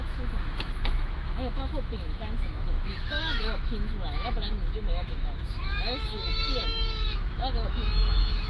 乳山遊客中心, Kinmen County - Mother and child
In the next port, Mother and child